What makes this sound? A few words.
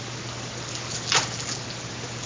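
DVD case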